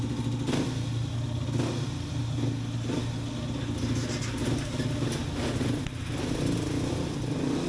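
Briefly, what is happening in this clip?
Dirt bike engines running steadily at low revs inside a concrete culvert, with a few short knocks along the way.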